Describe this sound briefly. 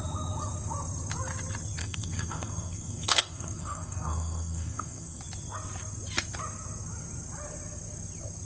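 A steady high insect drone with faint, short bird calls in small series.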